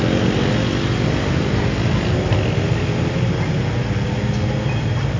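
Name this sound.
excavator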